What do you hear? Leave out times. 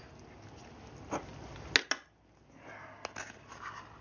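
Scattered sharp clinks and knocks of cat food bowls and cans being handled on a floor.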